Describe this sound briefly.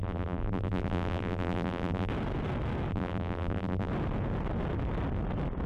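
Heavy wind buffeting on the microphone while a Smart Roadster drives at speed.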